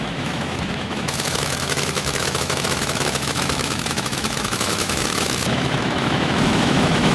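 Supercharged, nitromethane-burning Top Fuel dragster V8 idling with a rapid, machine-gun-like crackle, growing slowly louder. Just before the end it suddenly opens up to full throttle, far louder.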